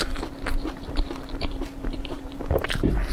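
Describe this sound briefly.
Close-miked biting and chewing of crisp-topped cream puffs: crunchy crackles from the crumbly crust and softer chewing, with a few louder crunches. A steady low hum runs underneath.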